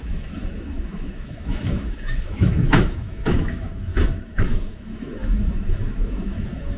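Inside a city bus on the move: a steady low engine and road rumble, with several sharp knocks and rattles of the bus body about halfway through.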